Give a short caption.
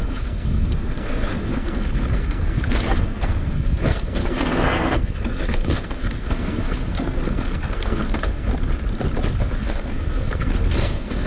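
Mountain bike descending a rough dirt trail at speed: constant clattering and knocking of the bike and tyres over roots, rocks and loose ground, under a heavy steady rumble of wind on the microphone.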